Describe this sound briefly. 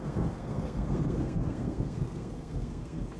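Thunder from a nearby storm.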